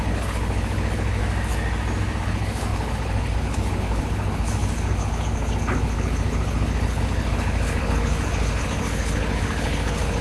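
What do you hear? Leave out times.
Steady low rumble, with light scraping and a few faint clicks as pomfret are scaled and cut against a curved iron bonti blade.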